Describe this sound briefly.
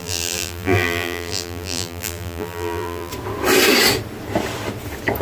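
Gold Dollar 66 straight razor scraping through lather and stubble in short repeated strokes, with two sharper knocks along the way.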